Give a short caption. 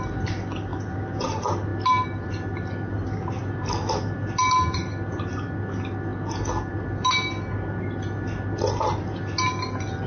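Close-miked eating sounds of someone eating momos and soup: wet mouth clicks and smacks, scattered irregularly.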